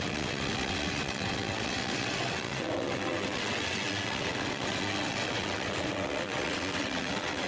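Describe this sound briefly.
Loaded freight cars of a CSX train rolling past close by: a steady loud rumble and clatter of steel wheels on the rails.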